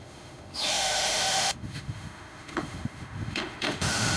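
Cordless drill-driver driving screws into a plywood box. The motor runs twice: one steady run of about a second, then a few sharp knocks, and a second run starting near the end whose pitch sinks slightly.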